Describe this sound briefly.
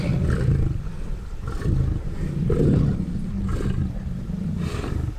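Lions growling and snarling low and continuously as they feed together on a zebra carcass, with scattered short tearing and crunching noises from the meat and bone.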